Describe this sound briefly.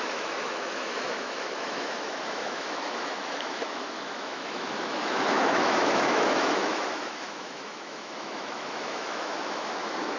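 Small ocean waves breaking and washing up a sandy beach.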